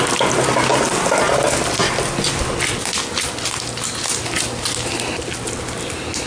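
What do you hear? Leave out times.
Gloved hands squeezing and kneading sticky minced pork meatball paste: a dense run of small wet squelches and crackles, busiest in two spells.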